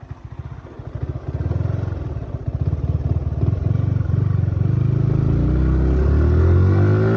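Yamaha R15 sport bike's single-cylinder engine accelerating while riding, its pitch rising steadily through the second half, with a brief drop near the end as it shifts up before climbing again.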